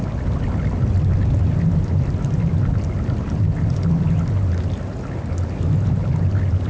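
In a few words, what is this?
glacier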